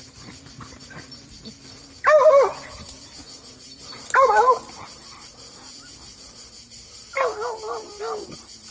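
Plott hound baying in thick brush, held at a boar standing at bay. It gives a short bark-howl about two and a half seconds in, another about two seconds later, and a longer wavering bay near the end.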